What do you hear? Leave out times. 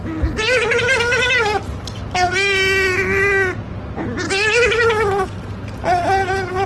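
Asian small-clawed otter calling over and over while begging for food.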